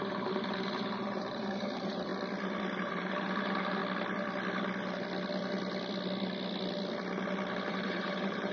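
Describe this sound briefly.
River ferry's engine running at a steady drone throughout.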